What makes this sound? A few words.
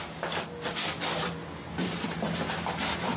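styrofoam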